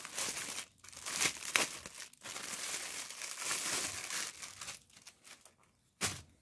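Thin clear plastic wrapper crinkling and tearing as it is pulled open and off a bundle of plastic bags by hand. The rustle dies down about five seconds in, with one short sharp crinkle near the end.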